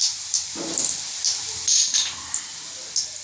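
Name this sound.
frying oil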